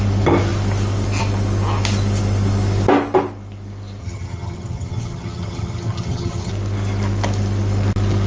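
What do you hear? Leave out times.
Wooden spoon stirring and scraping thick yeast dough around a glass mixing bowl, with a few sharp knocks of the spoon against the bowl.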